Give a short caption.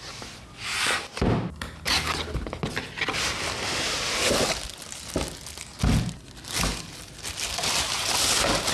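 Unboxing handling noise: a cardboard box opened and a small plastic air cooler unwrapped from crinkling white paper wrapping. There are bursts of rustling and crinkling with a few sharp knocks as the box and unit are handled and set down.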